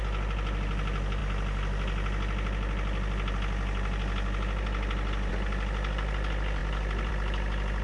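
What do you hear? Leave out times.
A compact tractor's diesel engine running steadily while the front loader lifts a sawmill on a chain.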